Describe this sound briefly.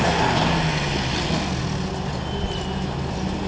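Rotax DD2 125cc two-stroke kart engines idling while stationary, a steady low rumble.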